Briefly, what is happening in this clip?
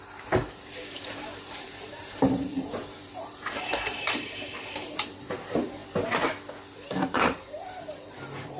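Metal slotted spatula and wire mesh strainer clinking and knocking against a frying pan while crackers are turned and lifted in hot oil: scattered sharp knocks.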